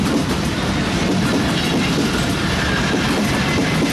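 Bogie oil tank wagons of a freight train rolling past: a steady loud rumble of steel wheels on the rails, with clickety-clack as the bogies cross the rail joints.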